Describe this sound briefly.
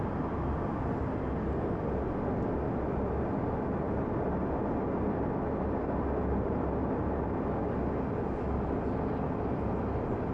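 Steady in-flight cabin noise of a Canadair CRJ200 regional jet: the even, low rush of its rear-mounted CF34 turbofan engines and the airflow over the fuselage, with no change in level.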